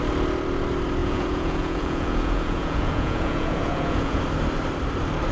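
Aprilia RS 125's single-cylinder four-stroke engine running at a steady cruising speed, with wind rushing over the microphone. Its note eases off near the end.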